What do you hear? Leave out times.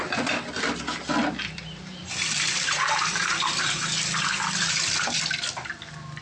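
A large kitchen knife chopping at a plastic bag of ice on the counter.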